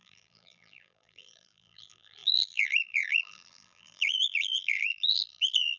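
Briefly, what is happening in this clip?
Oriental magpie-robin (kacer) singing.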